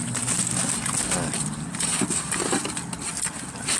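A person chewing a mouthful of food, with scattered soft wet mouth clicks, over a low steady hum.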